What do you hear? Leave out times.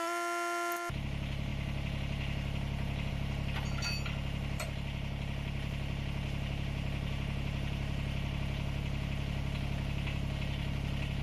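Kubota BX25D compact tractor's three-cylinder diesel engine running steadily.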